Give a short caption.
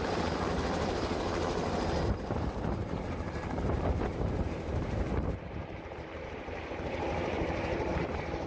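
Helicopter flying low and coming in to land close by, its rotor beating steadily and loudly.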